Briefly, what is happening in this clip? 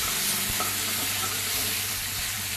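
Diced potato, peas, onion and tomato sizzling in hot oil in a metal kadai while a steel spatula stirs and scrapes through them. There are a few light ticks of the spatula against the pan.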